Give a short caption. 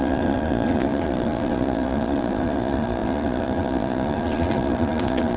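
Steady electrical hum made of several fixed tones.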